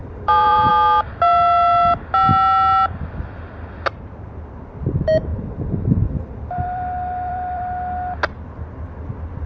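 Touch-tone (DTMF) dialing heard over a radio scanner tuned to the railroad radio: three quick two-tone beeps, a click and a short beep, then a steady tone of about two seconds that ends with a click.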